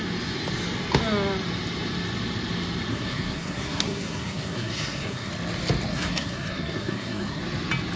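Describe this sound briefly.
Steady low mechanical hum in a kitchen.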